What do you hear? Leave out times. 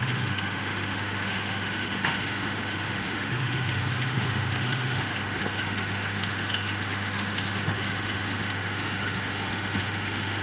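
Aquarium air stone bubbling steadily in the water, with a steady low hum underneath and a few faint ticks.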